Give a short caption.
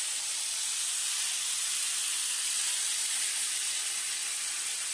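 Marinated paneer, onion and capsicum sizzling as it is tipped into hot oil in a nonstick frying pan.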